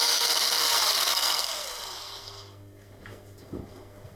My Dining Room, Reading, UK - DIY and washing machine
We have recently been redecorating our dining room to make more space for our work things and to make it a calmer colour. I wanted us to put up a lot of shelves and the only way to mount the batons is to drill through the old plaster into the brick walls; the bricks are very strong and so we need to use the hammer drill to get into them. In this recording you can hear Mark and then me doing stints of drilling, getting up and down off the ladder, and picking screws and rawlplugs off the mantelpiece. In the background, our washing machine is churning away. A very productive morning.